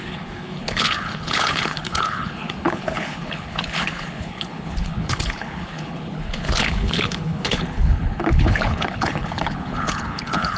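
Pieces of fish being dropped into a large pot of simmering curry gravy: a run of irregular knocks and splashes.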